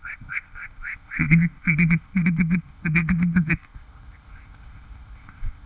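Duck quacking in rapid series: a soft, high run of quacks about five a second, then four loud, close bursts of fast quacking from just under one and a half seconds in until about three and a half seconds in.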